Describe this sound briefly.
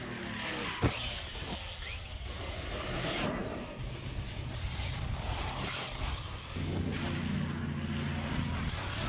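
Large brushless electric RC truck running hard across loose dirt: the motor pitch shifts with the throttle over a continuous hiss of tyres and wind on the microphone.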